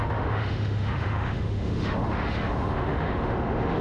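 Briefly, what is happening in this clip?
Suzuki DR-Z400SM's single-cylinder four-stroke engine running under way while riding.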